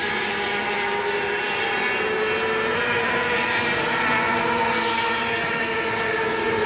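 Engines of a field of winged race cars running around a dirt oval: many engines sounding at once in a steady, unbroken blend.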